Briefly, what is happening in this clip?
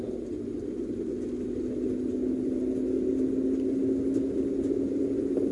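Car running at road speed, heard from inside the cabin: a steady engine and road hum that grows a little louder.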